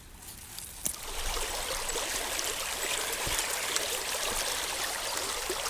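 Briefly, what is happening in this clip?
A shallow trout stream running over a rocky riffle.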